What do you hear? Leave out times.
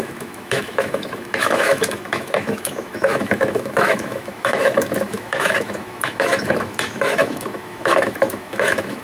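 Garden soil being scraped and worked over in irregular scraping and rubbing strokes.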